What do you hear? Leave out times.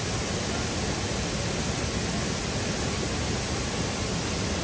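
Waterfall plunging into a pool.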